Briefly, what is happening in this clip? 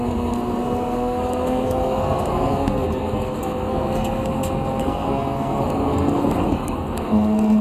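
Rally-prepared BMW E30 with a swapped-in M50 2.5-litre straight-six, heard from inside the cabin at full stage pace. The revs climb through each gear and drop at the shifts, over loose gravel road noise with stones ticking against the car.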